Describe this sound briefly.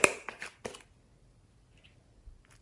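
Glossy glitter slime being squeezed and stretched by hand, making sticky crackling and small popping clicks.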